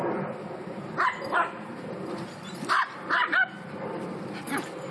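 Dogs barking during a scuffle: two short sharp barks, then three more in quick succession about a second and a half later.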